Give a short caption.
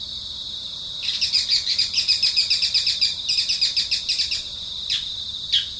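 Steady high-pitched insect drone, with birds calling over it.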